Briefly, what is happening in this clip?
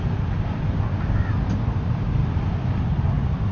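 Steady low background rumble at an outdoor charging station by a road.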